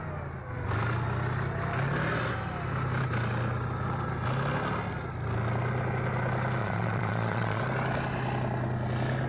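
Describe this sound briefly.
A vehicle engine running loud and close.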